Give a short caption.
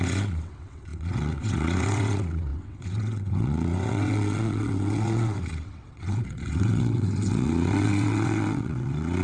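Chevy OBS pickup's engine revving hard again and again as the truck churns through mud and water.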